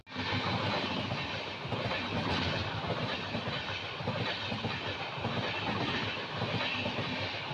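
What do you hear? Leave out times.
Passenger train passing at speed on the adjacent track, close by.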